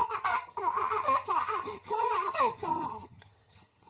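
A baby laughing in quick, repeated high-pitched giggles, which stop about three and a half seconds in.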